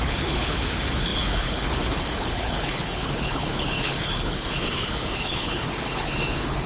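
Eurasian tree sparrows chirping: scattered short, high chirps and twitters, busiest about halfway through, over a steady low rumble.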